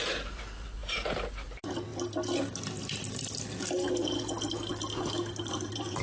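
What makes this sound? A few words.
bowl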